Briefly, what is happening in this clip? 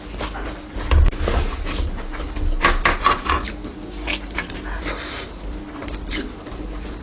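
Close-miked eating by hand: chewing and smacking mouthfuls of rice and mutton curry, with irregular wet mouth clicks and the squish of rice being mixed by fingers. A faint steady hum runs underneath.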